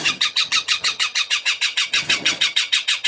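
A young green parakeet calling in a rapid, even series of sharp, high, loud squawks, about seven a second, that stops just before the end.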